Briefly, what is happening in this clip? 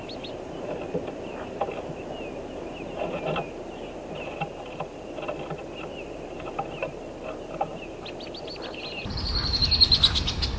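Hooded merganser ducklings peeping in short, high, repeated calls.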